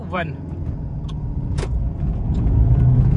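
Honda City's 1.5-litre i-DTEC four-cylinder diesel engine pulling hard in first gear under full-throttle acceleration, heard from inside the cabin and growing steadily louder. A single sharp click about one and a half seconds in.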